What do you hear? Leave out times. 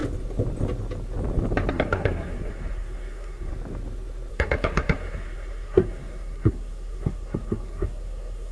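MK-19 40 mm automatic grenade launcher firing bursts of rapid shots.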